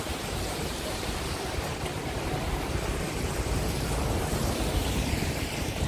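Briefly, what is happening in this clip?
Steady wind rumble on the microphone over an even hiss of rain and traffic on wet roads.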